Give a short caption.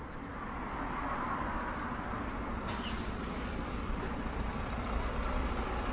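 City bus engine running at a stop.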